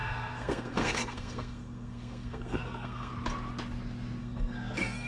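Loaded hand truck of plastic crates wheeled over a threshold and across a floor: scattered knocks and rattles from the crates and frame over a steady low hum, with a bright ringing clatter near the end.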